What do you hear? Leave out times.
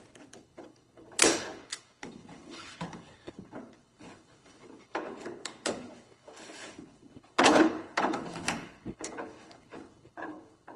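Arrow T90 manual staple gun firing staples through cedar strips into the canoe's forms.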